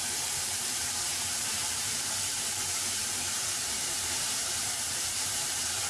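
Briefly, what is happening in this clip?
Steady, loud rushing hiss with a faint low hum from kitchen equipment running.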